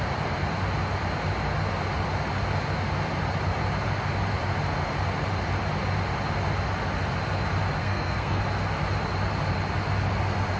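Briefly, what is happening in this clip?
ATR 72-600 turboprop in flight, heard from inside the cockpit: a steady low propeller drone under a constant rush of airflow, with a thin high whine over it, unchanging throughout.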